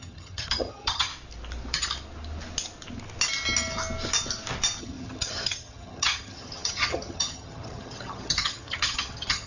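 Metal spoon and fork clinking and scraping on a ceramic plate while eating, in many short, irregular clicks; one clink rings on briefly about three and a half seconds in.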